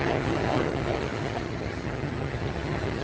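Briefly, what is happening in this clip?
Ocean surf washing in on the jetty rocks, a steady rushing of waves, with wind buffeting the microphone.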